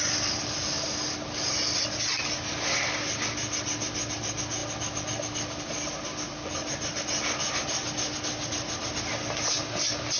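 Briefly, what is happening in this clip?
A pencil drawing along a ruler on bare sanded wood: faint runs of quick, repeated scratching strokes.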